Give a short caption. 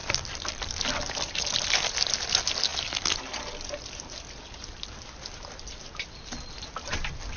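Water spraying from the rose of a plastic watering can onto loose bare soil.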